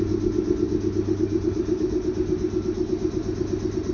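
JR 719 series AC electric multiple unit running slowly past the platform. Its motors and electrical equipment give a steady low hum and a loud, evenly pulsing drone at about eight beats a second.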